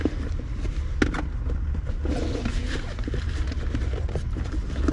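Stiff canvas bag being handled and turned over: rustling fabric and light clicks from its buckles and straps, over a steady low rumble. A bird calls faintly in the background about halfway through.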